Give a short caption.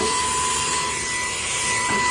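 Saker cordless mini handheld vacuum cleaner running with a brush attachment: a steady high-pitched motor whine over the rush of air as it sucks up dust.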